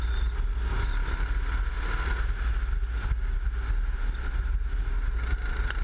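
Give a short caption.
Go-kart engine running under load as the kart is driven at speed, with a steady pitch that rises and dips only slightly. Wind rumbles on the onboard camera's microphone.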